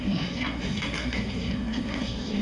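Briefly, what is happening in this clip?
Small dog eating from a stainless steel bowl in a wire stand: irregular clicks and clinks of food and teeth against the metal, coming in quick clusters, over a faint steady hum.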